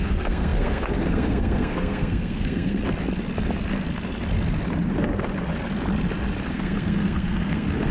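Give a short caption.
Mountain bike riding downhill on dry, rocky dirt singletrack: wind buffeting the microphone and tyres rolling over dirt and stones, with scattered clicks and rattles from the bike.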